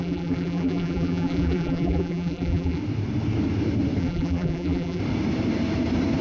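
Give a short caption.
Red DB Regio double-deck regional train passing close along the platform, a steady rumble of wheels on rail that grows louder as the cab car and coaches go by.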